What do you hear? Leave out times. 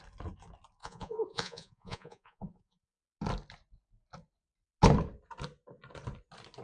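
Large cardboard box being opened: scissors cutting through the packing tape along the seam, the tape pulled and the cardboard flaps worked open. It comes as irregular rustles, sharp clicks and thunks with short pauses between them.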